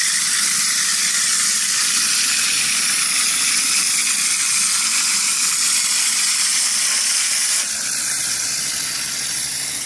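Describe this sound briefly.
Compressed air hissing steadily through a mortar hopper spray gun as it sprays cement mortar.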